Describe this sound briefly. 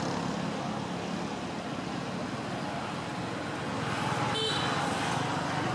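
Steady background hum of road traffic.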